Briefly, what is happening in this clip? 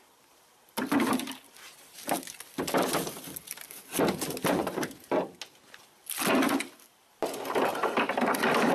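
Dry pine wood and bark being handled and broken.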